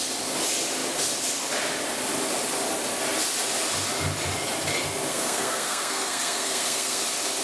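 Plastic injection moulding machine running on a factory floor: a steady loud hiss and machine noise, with a low thump about four seconds in.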